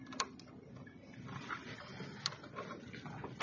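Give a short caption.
A few sharp clicks and knocks as a rubber fuel hose is worked off its fitting by hand next to clamped locking pliers.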